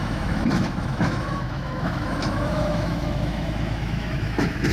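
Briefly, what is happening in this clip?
John Deere 5210 GearPro tractor's diesel engine running under load as it pushes soil with a front dozer blade, with a few short knocks spread through.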